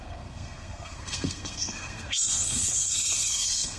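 Long-tailed macaque screaming: a loud, shrill, high-pitched scream starts a little over halfway through, breaks off briefly and starts again near the end.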